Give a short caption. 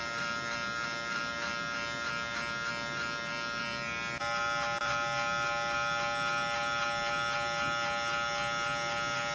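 White cordless electric hair clipper with a comb guard running with a steady buzz as it cuts short hair up the back of the neck.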